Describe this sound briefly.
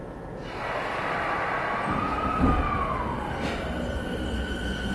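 Rinkai Line 70-000 series electric train starting off, heard from inside the car.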